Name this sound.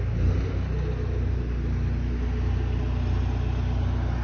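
engine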